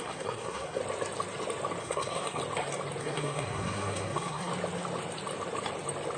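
Thick nihari gravy bubbling steadily at a boil in an open pressure cooker, a continuous fine bubbling and crackle. Near the end a short, louder clatter as a spoonful of fried onions goes in.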